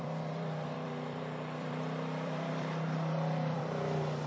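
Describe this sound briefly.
1971 Sidewinder jet boat's 455 big-block V8 running hard across the water.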